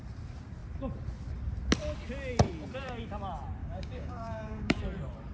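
Three sharp smacks of a baseball into leather gloves, the loudest about two and a half seconds in, as a pitch is caught and the ball is thrown around, with players shouting across the field between them.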